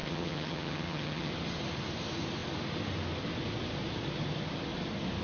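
Inside a moving city bus: steady engine hum and road noise, the engine's low drone growing stronger about three seconds in.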